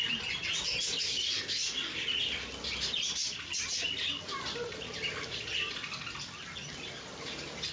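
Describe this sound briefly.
A flock of budgerigars chattering with dense warbling chirps, with bursts of wing flutter as birds fly about.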